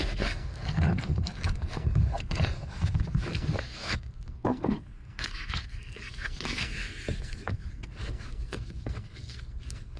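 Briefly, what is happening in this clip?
Foil tape being torn, peeled and rubbed down by hand onto foil-faced duct board.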